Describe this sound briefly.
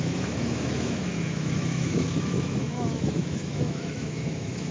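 Small motorcycle engines idling steadily, with people talking indistinctly around them.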